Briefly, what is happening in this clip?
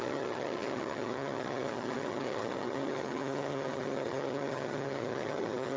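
Steady hum of juice-processing machinery with several steady tones, over the splash of pineapple juice pouring from a spout into a stainless steel tank.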